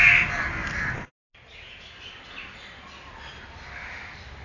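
A crow caws once near the start. After a brief dropout the sound falls to a quiet outdoor background with faint bird calls.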